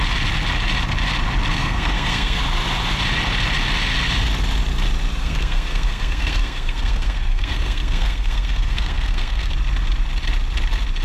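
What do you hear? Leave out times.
Harley-Davidson V-twin motorcycle engine running steadily at cruising speed, heard from the rider's helmet with wind rushing over the microphone.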